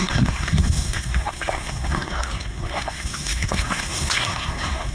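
Dry grass stems rustling and crackling in irregular short clicks as someone pushes through them, one louder snap about four seconds in, over a low steady rumble.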